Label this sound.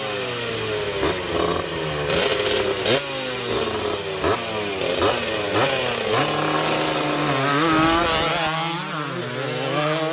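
motorcycle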